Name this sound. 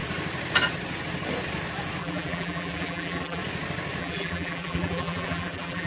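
engine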